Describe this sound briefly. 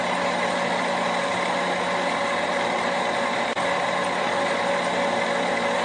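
Gear hobbing machine cutting teeth into a steel pump shaft gear, running steadily with a constant mechanical hum and whine. Under it is the even hiss of cutting oil flooding the cut.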